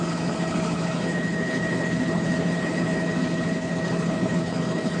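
Helicopter engine and rotors heard from inside the passenger cabin in flight: a loud, steady drone with a constant whine running over it.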